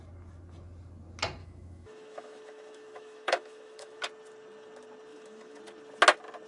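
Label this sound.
hand tools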